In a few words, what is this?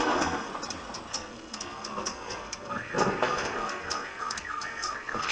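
car alarm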